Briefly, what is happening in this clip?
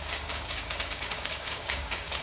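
Playa Crawler's Jansen-linkage walking mechanism running: its electric motors drive the crankshaft through chains, and the rows of steel leg linkages clatter in a fast, even rhythm.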